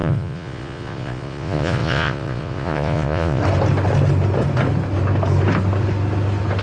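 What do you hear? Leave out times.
JCB 3DX backhoe loader's diesel engine running steadily, its level rising and falling as the backhoe digs and swings. Soil and stones clatter and thud into a steel tractor trolley several times.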